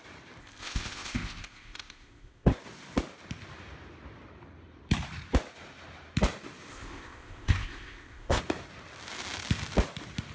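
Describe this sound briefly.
Aerial fireworks bursting overhead: a string of sharp bangs at irregular intervals, some in quick clusters, with a couple of stretches of hiss between them.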